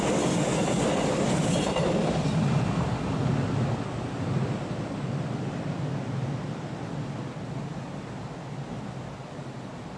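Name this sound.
train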